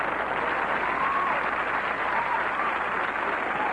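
Studio audience applauding and laughing at a comedian's punchline: a steady wash of clapping, with a few voices rising above it about a second in.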